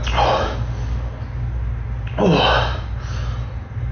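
A man gasping and exhaling sharply twice, about half a second in and more loudly about two and a half seconds in, the second ending in a brief falling groan: reacting to the burn of a very hot chili sauce.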